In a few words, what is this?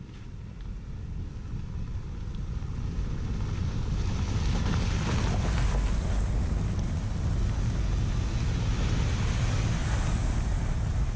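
off-road vehicle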